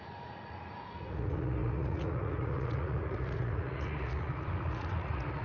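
Tupolev Tu-154 airliner's three rear-mounted jet engines running as it taxis: a steady low rumble with a thin whine, growing louder about a second in.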